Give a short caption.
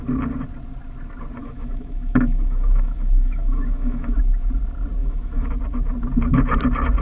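Water lapping and splashing against the hull of a small sailing dinghy under way, an irregular patter.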